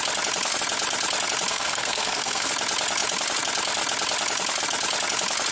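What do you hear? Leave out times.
A small single-cylinder diesel engine running steadily, with a fast, even knocking beat that does not change.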